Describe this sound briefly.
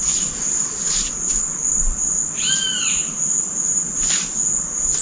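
Insects chirring in one steady, high-pitched, unbroken drone.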